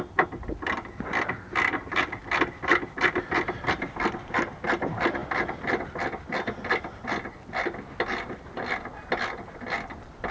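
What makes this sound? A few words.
socket ratchet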